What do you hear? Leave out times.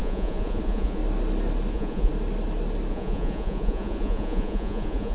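Hong Kong double-decker tram standing at a junction with a steady low electrical hum.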